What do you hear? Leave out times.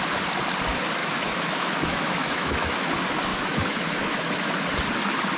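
Steady rush of a mountain stream.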